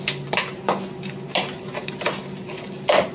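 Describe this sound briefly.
A metal spoon stirring coarsely ground almonds in a plastic blender cup, clicking and scraping against the cup's sides in about a dozen irregular strokes.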